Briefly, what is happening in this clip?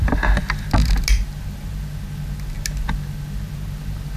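Fingers handling a fishing hook, line and a cigarette lighter close to the microphone: scattered small clicks and taps.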